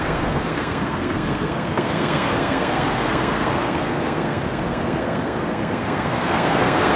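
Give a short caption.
Pacific Ocean surf washing onto a sandy beach.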